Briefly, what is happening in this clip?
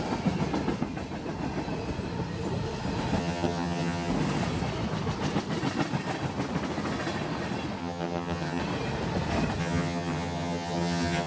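CSX freight train cars rolling past: a steady loud noise of steel wheels on rail.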